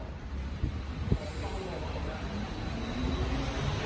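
Low, steady rumble of city background noise with faint voices, and a single sharp knock about a second in.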